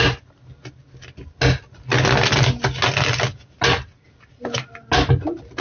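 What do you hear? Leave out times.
A tarot deck being shuffled by hand: several short bursts of rapid card riffling, with sharp single card taps between them.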